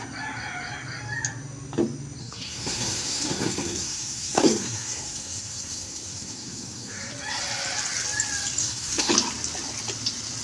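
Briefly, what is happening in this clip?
Batter fritters frying in hot oil in a wok.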